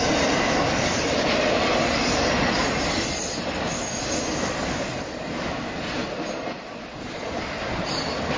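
Intermodal freight train's flatcars rolling past on a sharp curve: a steady rumble and clatter of wheels on rail, with a thin high wheel squeal coming in about halfway through and holding.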